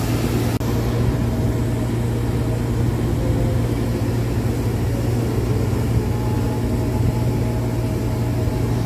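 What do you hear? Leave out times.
Steady low mechanical hum of manual car wash equipment, a constant drone.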